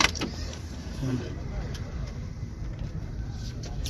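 A car door latch clicks open about a quarter second in, followed by a low steady rumble.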